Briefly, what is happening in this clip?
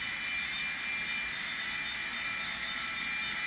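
Model train running along the layout track: a steady whirring hiss with a high whine.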